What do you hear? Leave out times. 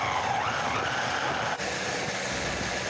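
Small electric RC car motor whining, its pitch rising and falling again and again with the throttle, over a steady rush of tyre and wind noise from a camera riding on the car.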